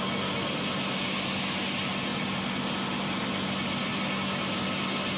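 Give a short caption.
Biomass wood sawdust pellet mill and its feed conveyors running, a loud, steady industrial drone with a constant low hum as the mill presses sawdust into pellets.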